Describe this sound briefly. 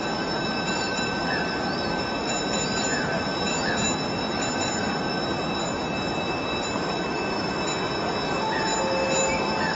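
Electric locomotive hauling a freight train slowly through a rail yard. A steady high-pitched whine of several tones sits over a low rumble, with short faint chirps now and then.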